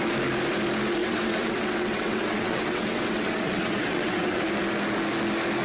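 A field of dirt modified race cars running at speed around the track, their V8 engines making a loud, steady drone.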